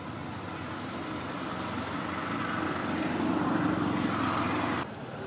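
A passing motor vehicle's engine, a steady rumble growing gradually louder, cut off abruptly about four and a half seconds in.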